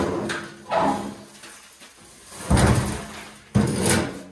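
Steel pickup tailgate clunking and banging as it is lifted off its rusty hinges and handled: a sharp bang right at the start, then several more heavy metal knocks.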